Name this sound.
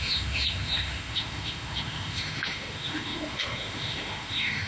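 rooster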